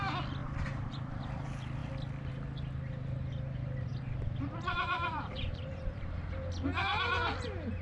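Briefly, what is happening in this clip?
Goats bleating.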